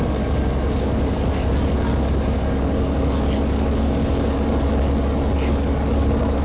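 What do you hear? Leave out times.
On-board sound of a Volvo B7TL double-decker bus under way: a steady, loud engine drone with a thin high whine held throughout. The uploader puts the sound down to the bus's "hoover" cooling fan and its whiny Voith automatic gearbox.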